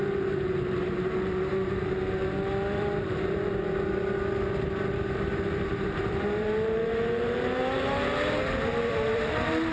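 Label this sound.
race car engine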